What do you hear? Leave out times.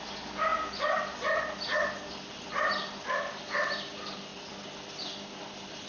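Animal calls.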